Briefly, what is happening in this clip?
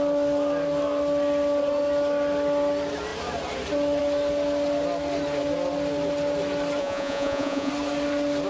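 Boat horn sounding a long, steady blast, the salute given as the cross is thrown into the sea at the Epiphany blessing of the waters.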